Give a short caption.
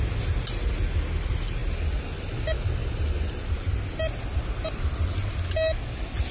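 TD-4030 metal detector giving four short, high beeps as its coil passes over the dug hole, signalling a metal target in the sand. The last beep is a little longer. Between and around them comes the scrape and hiss of a small shovel digging beach sand, over a steady low rumble.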